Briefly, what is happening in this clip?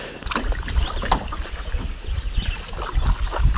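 A wooden canoe being paddled through calm water: irregular paddle splashes and drips, with sharp little knocks on the hull and dull low thumps.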